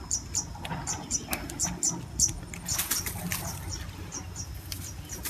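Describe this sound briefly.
A freshly landed tilapia flapping and thrashing on grass and a plastic bag: many quick, irregular slaps and rustles.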